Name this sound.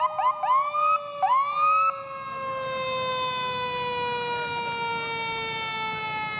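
siren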